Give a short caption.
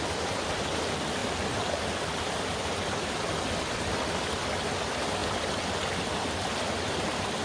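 Mountain valley stream flowing, a steady even rush of water.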